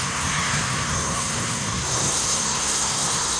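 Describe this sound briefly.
JetCat 160 model jet turbine of a Boomerang Taurus RC jet running at idle with a steady high whine.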